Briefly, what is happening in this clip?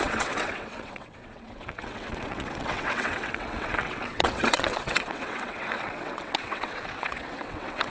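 2014 Giant Trance 3 27.5 mountain bike riding fast down a dirt singletrack: continuous tyre noise on the packed dirt and loose gravel, with frequent rattles and knocks from the bike over bumps and roots.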